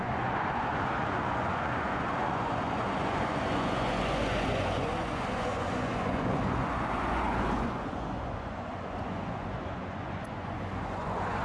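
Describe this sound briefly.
Road traffic noise from vehicles passing, including a Scania fire engine driving by with no siren.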